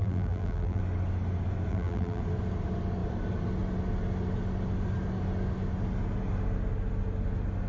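Truck engine and road noise heard inside the cab while cruising on a highway: a steady low drone with an even rushing hiss over it.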